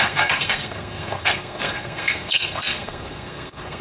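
Gloved hands handling the underside of a power sport seat's frame and wiring: an uneven string of sharp plastic and metal clicks, taps and light rattles, with several louder clicks in the second half.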